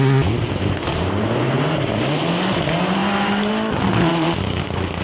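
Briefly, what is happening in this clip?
Rally cars driven hard on gravel stages, one after another. Their engines rev up and drop repeatedly through gear changes and corners as they pass, with tyre and gravel noise. The sound cuts abruptly from one car to the next several times.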